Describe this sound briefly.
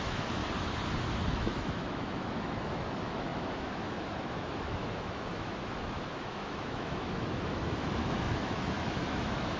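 Ocean surf: small waves breaking and washing up a sandy beach in a steady rush of foam.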